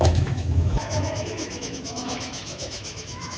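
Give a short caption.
Pencil shading on paper, quick repeated scratching strokes.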